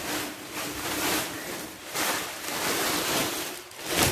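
Packing material being handled, rustling and crinkling in irregular surges, loudest near the end.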